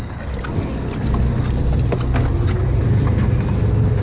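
Low, steady rumble of the fishing boat's engine running, with a few faint clicks and knocks on deck over it.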